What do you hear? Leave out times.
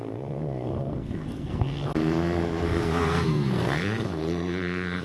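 Motocross dirt bike engines revving hard, the pitch repeatedly rising and falling as the throttle is worked.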